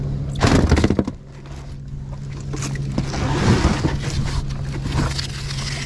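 A boat motor hums steadily and cuts off near the end. About half a second in, a loud flurry of knocks and thumps comes from handling on the deck.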